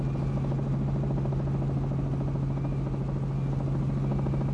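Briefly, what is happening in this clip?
Helicopter's rotor and engine heard from inside the cabin in flight: a loud, steady low drone with a fast, even beat of the blades.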